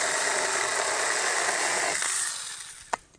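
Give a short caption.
Saker 20 V battery-powered mini chainsaw running and cutting through wood, its electric motor whine mixed with the chain biting into the timber.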